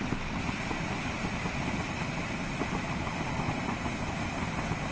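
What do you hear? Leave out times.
Two Bengal flares (Nico yellow and blue Bengal torches, F1 youth fireworks) burning side by side, giving a steady hiss.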